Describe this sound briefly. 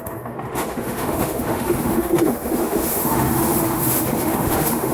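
Steady rumbling of riding along a dirt trail: tyres rolling over rough ground with scattered knocks, mixed with wind on the microphone.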